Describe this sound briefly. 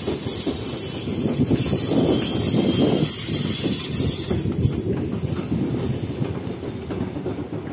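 Passenger coaches rolling through a rail yard: the wheels rumble and click over rail joints and switches.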